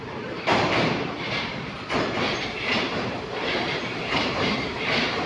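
Metro train pulling into the station along the platform, its wheels clattering in a steady rhythm of pulses a little under a second apart. It gets suddenly louder about half a second in, as the cars reach the platform.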